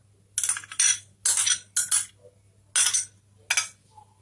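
A steel spoon scraping and clinking against bowls as diced tomato is scraped into a bowl of chopped onion, in about six short strokes with pauses between.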